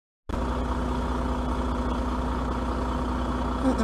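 Silence for about half a second, then a vehicle engine idling with a steady, even drone and hum.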